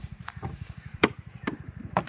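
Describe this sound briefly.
Irregular hollow knocks and thumps on the wooden planks of a country boat as a barefoot child steps about the deck and sets down a plastic bucket. A steady, rapid low throb runs underneath.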